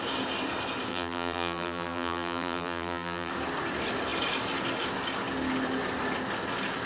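Distek VIP 4400 dissolution vessel washer's wash nozzle spraying water around the inside of a glass dissolution vessel during a wash cycle. It makes a steady rush of water with a low hum running underneath.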